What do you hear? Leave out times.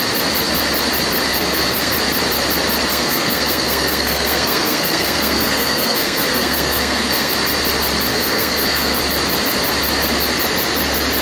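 Steady hiss with faint, steady high-pitched tones and no distinct events.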